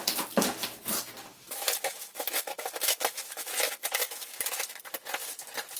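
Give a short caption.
Scissors cutting along the packing tape on a cardboard box: a run of irregular scratchy slices and crinkles of the plastic tape.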